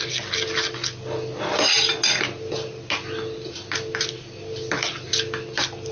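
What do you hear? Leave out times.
A metal spoon stirring and scraping melted chocolate glaze in a ceramic bowl, clinking against the bowl's sides in irregular clicks, with a few louder knocks.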